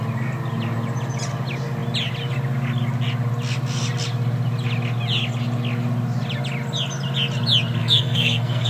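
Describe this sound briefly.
A flock of purple martins calling on the wing around their colony housing: a continuous chatter of short, high, falling chirps, busier in two stretches, over a steady low hum.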